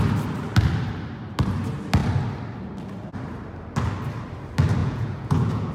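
Several basketballs dribbled on a gym court: irregular, overlapping bounces, each trailing off in the echo of the hall.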